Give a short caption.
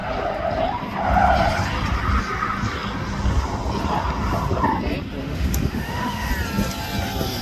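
Chevrolet Camaro drift car's engine running at high revs as it drifts, its rear tyres squealing and skidding.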